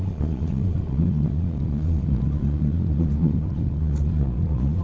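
Steady low rumble of a vehicle driving on a snow-covered road.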